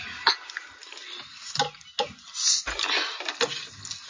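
People eating momos with their hands: faint chewing and mouth sounds, breaths, and scattered small clicks and taps.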